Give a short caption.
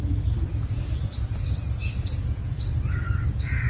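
Assorted outdoor bird calls: short chirps and calls scattered throughout.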